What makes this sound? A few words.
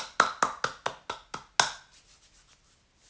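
clapping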